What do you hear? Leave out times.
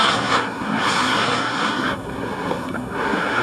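A person breathing heavily through the nose close to the microphone.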